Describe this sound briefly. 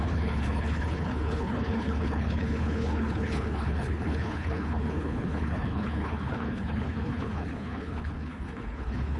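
Shantui crawler bulldozer's diesel engine running steadily under work, its pitch rising and falling a little, with the clatter of steel tracks.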